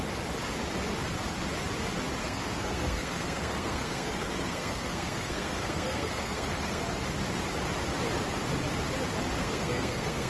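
Steady rush of water running in a polar bear pool, an even, unbroken noise.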